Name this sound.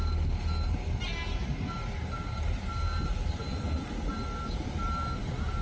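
excavator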